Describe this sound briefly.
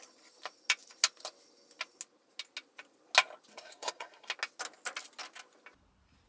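Steel C-clamps being loosened and knives with wooden handle scales lifted out of them, metal clanking and clinking against metal and the wooden bench in irregular knocks.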